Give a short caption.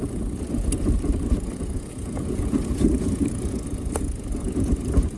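Mountain bike rolling along a dirt trail: an uneven rumble of the tyres on the packed dirt and the bike shaking over the bumps.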